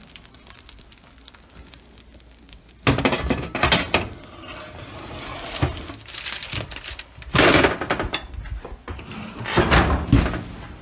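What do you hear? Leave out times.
Kitchen clatter.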